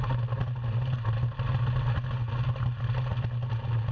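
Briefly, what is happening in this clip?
Steady low drone of a DN ice yacht's steel runners sliding fast over the ice, carried through the hull, with a hiss of air over it.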